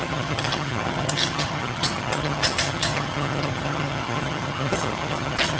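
Hand tools and parts being handled at a bicycle's crankset: scattered light clicks and taps, then a dull knock about five seconds in and a sharper click just after, over a steady low workshop hum.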